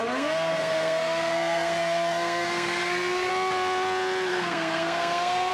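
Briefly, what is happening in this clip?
Suzuki sportbike engine held at high revs in a burnout, the rear tyre spinning on the pavement with a hissing scrub.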